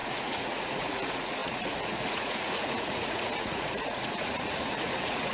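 River water pouring over one open section of a low concrete dam and rushing through the rapids below: a steady, loud rush.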